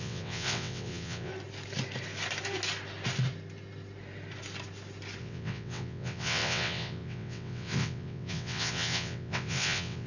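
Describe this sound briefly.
Parchment paper rustling and crinkling under the hands while slices of cold butter are set down on it, with a few sharper taps.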